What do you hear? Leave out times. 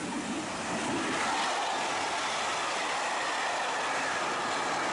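A Régiolis regional electric train pulls out past the platform, its traction motors whining in a steady tone that creeps upward as it gathers speed.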